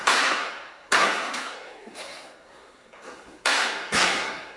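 Six sharp knocks, irregularly spaced, each ringing on in the echo of a hard-walled corridor.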